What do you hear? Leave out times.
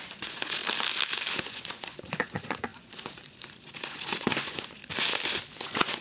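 Plastic bubble wrap crinkling as hands turn and unwrap a bundle, an irregular rustle full of small clicks.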